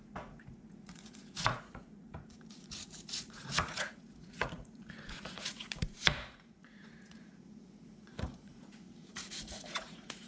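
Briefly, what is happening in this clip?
Kitchen knife slicing a whole raw onion into rings on a wooden cutting board: an irregular series of sharp cuts and knocks of the blade on the board.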